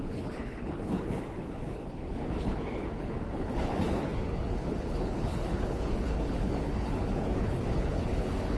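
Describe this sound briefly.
R160 subway train running through the station at speed on the express track without stopping.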